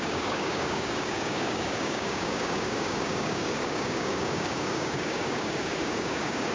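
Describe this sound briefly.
Loud, steady rushing roar of a whitewater rapid pouring over a rock ledge into a foaming hole.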